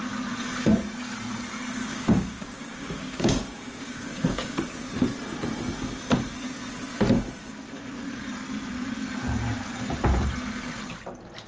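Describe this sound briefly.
Kitchen faucet running into a stainless steel sink, with scattered knocks.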